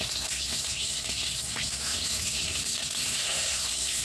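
Brinjal (eggplant) slices frying in hot oil in a kadai: a steady sizzle and crackle, with a few sharp clicks as a metal spatula turns the slices against the pan.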